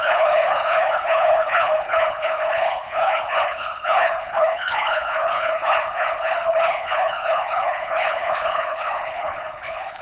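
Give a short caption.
A pack of rabbit hounds baying and yipping continuously on a rabbit's trail, several voices overlapping.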